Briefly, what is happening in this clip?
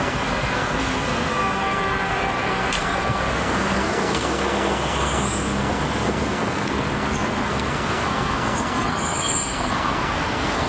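Steady city traffic noise from cars and buses passing on a busy road.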